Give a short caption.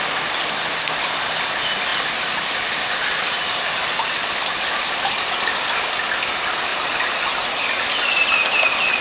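Steady hiss of water trickling and splashing at a swimming pool.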